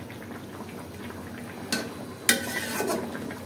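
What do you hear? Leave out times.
A spoon scraping and clinking against a cooking pot in short bursts with pauses between, as fish pieces are stirred into a curry gravy.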